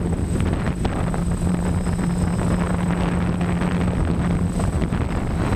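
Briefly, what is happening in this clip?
DJI F550 hexacopter's six electric motors and propellers humming steadily in flight, heard through a GoPro mounted on the frame, with a constant high whine above the hum.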